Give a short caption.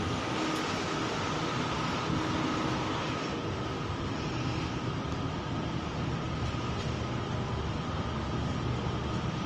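KTMB SkyPark Link electric train running through a station: a steady rumble of the train and rails with a faint steady high whine.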